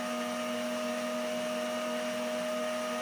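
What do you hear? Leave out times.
Emsan electric stand mixer running at a constant speed, a steady motor whine with a few fixed tones, its beater whipping egg yolks and sugar in a stainless steel bowl into a foam.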